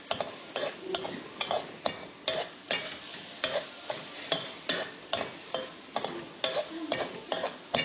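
Metal spatula scraping and clanking against a wok in quick repeated stirring strokes, about two to three a second, over the sizzle of a stir-fry.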